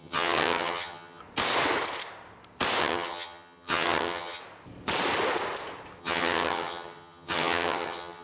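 12-gauge pump-action shotgun firing double-aught buckshot: eight blasts, about one every second and a quarter, each with a long fading echo.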